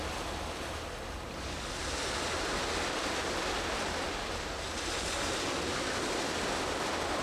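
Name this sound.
waves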